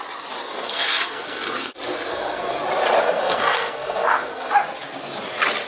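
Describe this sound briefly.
Skateboard wheels rolling and carving on the bare concrete of an empty swimming pool.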